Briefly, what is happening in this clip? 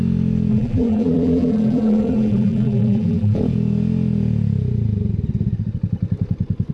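Yamaha YZF-R125's single-cylinder four-stroke engine through a Danmoto aftermarket exhaust, heard from on board.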